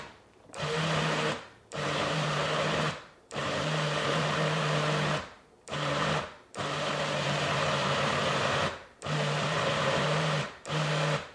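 BlendJet original portable blender pulsing on frozen blueberries, mango and protein powder. It runs in about nine short bursts, each half a second to two seconds long, with a steady motor hum under the whir of the blades. The blades are churning the bottom of the cup while the fruit above is not being drawn down to them.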